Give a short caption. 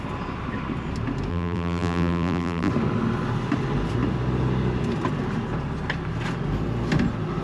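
Ford Bronco's engine running at low revs as it crawls slowly over a rocky trail, with scattered short knocks and clicks throughout.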